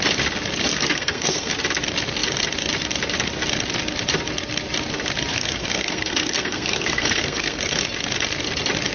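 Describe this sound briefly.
Land Rover Series III driving over a loose gravel and stone track: the engine runs steadily under a continuous dense crackle of stones crunching under the tyres.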